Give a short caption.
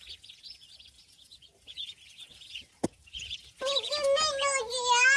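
Ducklings peeping: many short, high peeps throughout.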